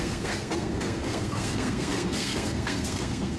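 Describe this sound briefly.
HO scale model freight cars rolling steadily over a model railroad trestle bridge: a continuous rumble of small metal wheels on the track, with frequent light clicks from the rail joints.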